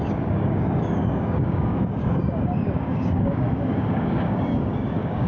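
Boeing 737-800 airliner's CFM56-7B jet engines making a loud, steady rushing noise as it flies a low banking pass. Many short high chirps sound over it.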